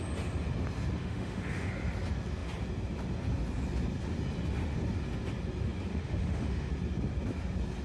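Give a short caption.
Freight wagons of a Network Rail engineering train rolling steadily past at close range: a continuous wheel-on-rail rumble with a faint steady whine over it.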